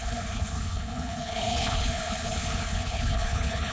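Small quadcopter drone hovering overhead, a steady propeller hum, with wind rumbling on the microphone.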